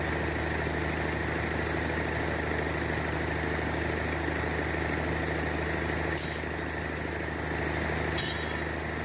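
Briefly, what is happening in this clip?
Band sawmill's engine running steadily at idle, the saw not cutting.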